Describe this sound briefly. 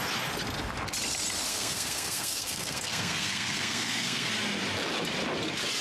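Car on the move.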